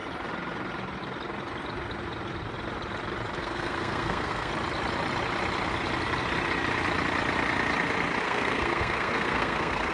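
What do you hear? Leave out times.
Scania heavy recovery truck's diesel engine running as it tows a single-deck bus.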